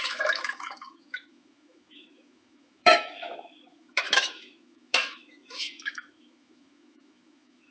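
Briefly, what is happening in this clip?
Water being poured into a stainless steel Instant Pot inner pot.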